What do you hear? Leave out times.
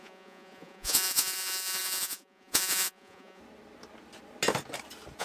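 Electric arc welding on a steel Vespa scooter exhaust.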